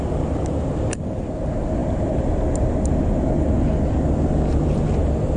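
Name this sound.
motor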